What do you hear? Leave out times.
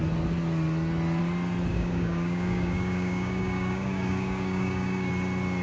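Polaris Indy snowmobile engine running steadily as the sled travels over snow.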